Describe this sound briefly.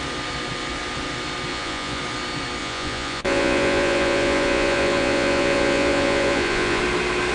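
Gluwphy 20 W laser cutter running a cut, its air-assist pump and fan giving a steady mechanical hum.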